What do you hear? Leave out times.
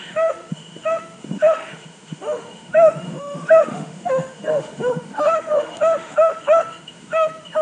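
Rabbit-hunting beagles barking on the chase.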